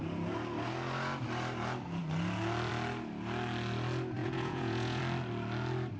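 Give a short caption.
Lifted pickup truck's engine revving hard as it churns through deep mud, its pitch rising and falling over and over as the driver works the throttle.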